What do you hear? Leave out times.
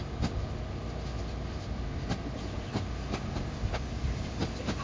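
Long-handled spade digging into soil and roots at the base of a shrub.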